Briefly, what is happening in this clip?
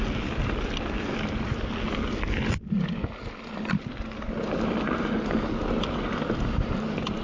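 Mountain bike rolling along a dirt trail: steady tyre and wind noise on the microphone, with scattered clicks and rattles from the bike.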